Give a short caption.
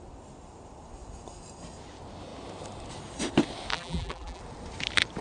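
Granular bonsai soil being dropped into and spread around a ceramic bonsai pot by hand.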